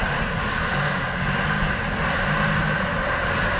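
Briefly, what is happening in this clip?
Sea-Doo jet ski engine running steadily at cruising speed, around 50 km/h, with an even pitch throughout.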